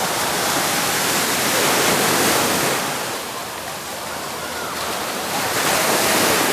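Surf breaking on a sand beach, the wash swelling twice about four seconds apart, with faint distant voices of beachgoers behind it.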